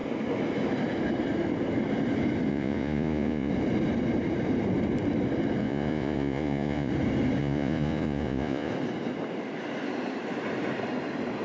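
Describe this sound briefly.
Freight train passing, its wagons rolling steadily along the rails.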